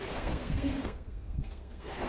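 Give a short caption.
Rubber floor squeegee pushed in repeated strokes across a soaked, muddy rug, scraping dirty water off the pile with a wet hiss.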